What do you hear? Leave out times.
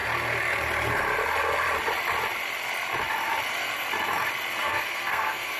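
Cordless reciprocating saw cutting through an air-conditioning condenser's metal refrigerant line, in stop-start runs.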